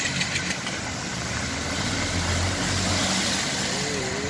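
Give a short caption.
Floodwater rushing and splashing across a street while motorcycles and a car drive through it, their engines running.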